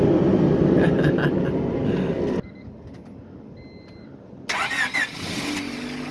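Car engine starting about five seconds in, with a brief whine as it catches, then settling into a steady idle on an exhaust pipe just patched with stacked pop cans and U-bolt clamps. Before that, a loud rushing noise cuts off suddenly.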